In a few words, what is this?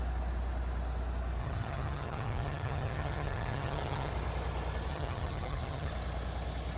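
truck engine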